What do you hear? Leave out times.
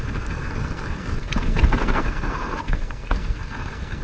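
Mountain bike rolling fast down a dirt and gravel trail: tyres crunching over stones and the bike rattling with many small knocks, over a heavy rumble of wind buffeting the camera microphone.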